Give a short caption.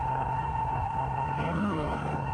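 Motor of a model Macchi M.33 flying boat, heard from a camera on its hull as it runs across the water.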